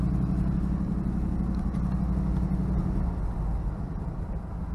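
Car running as it is driven, a steady low engine hum with road noise, easing off a little about three and a half seconds in.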